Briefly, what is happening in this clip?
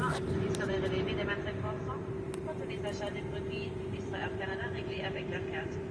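Jet airliner cabin noise heard from a window seat: a loud, steady rush of engine and air noise.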